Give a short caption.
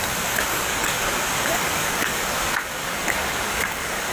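Footsteps climbing stone steps.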